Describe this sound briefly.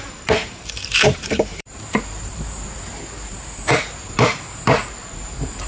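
A mallet drives a steel chisel into a solid timber beam to chop out a mortise: sharp, separate knocks of wood on wood, often in quick runs of two or three, with short pauses between them.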